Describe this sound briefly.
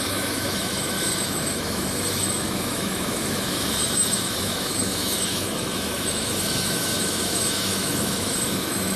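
Helicopter running on the ground with its rotor turning. The engine and rotor noise is steady and even, with a constant high whine over it.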